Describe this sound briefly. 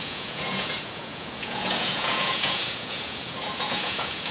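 Æbleskiver batter sizzling in the hot wells of an æbleskiver pan, a steady hiss that swells and fades.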